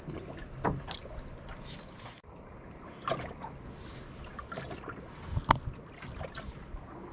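Water lapping against the hull of a small boat drifting on a calm sea, with a few sharp knocks and clicks on board, the loudest about five and a half seconds in.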